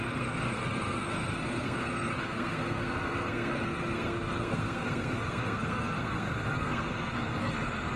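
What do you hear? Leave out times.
The four GE CF6 turbofan engines of a VC-25A Boeing 747 running at low power as the jet rolls along the runway: a steady jet rumble and hiss that holds even throughout.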